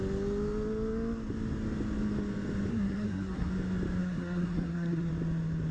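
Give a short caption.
Suzuki Bandit 600's inline-four engine and exhaust heard from the rider's seat while riding, with wind noise.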